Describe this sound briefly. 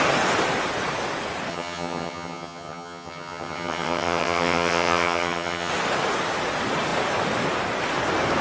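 Rushing water that swells and fades in several slow surges.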